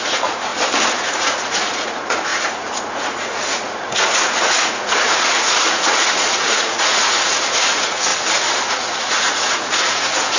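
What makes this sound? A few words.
paper towel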